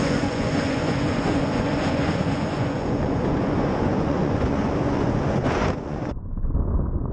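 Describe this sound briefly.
Racing jet ski.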